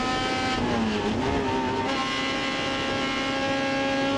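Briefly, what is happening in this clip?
Honda CRX race car's four-cylinder engine at high revs.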